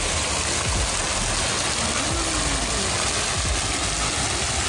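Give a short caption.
Fountain with many water jets splashing steadily into its pool.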